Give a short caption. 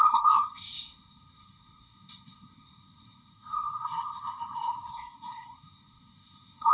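Zebra dove (perkutut) cooing.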